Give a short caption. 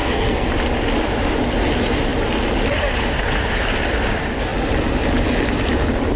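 Wind buffeting a handlebar-mounted action camera's microphone, with the steady rumble of mountain-bike tyres rolling fast over a dirt road.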